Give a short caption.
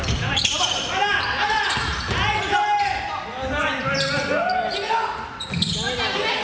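Basketball bouncing on a wooden gym floor during play, with sharp knocks scattered throughout, and players' voices calling out in between.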